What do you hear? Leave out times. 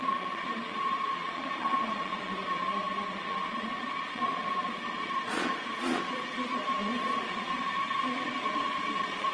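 Washington Metro train: a steady high-pitched electrical whine with overtones above it.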